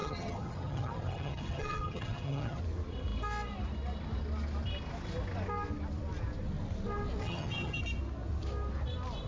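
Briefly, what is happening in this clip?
Busy street-market ambience: many people talking, with car traffic and repeated short, high-pitched horn toots, some in quick runs of several beeps, under a steady low rumble.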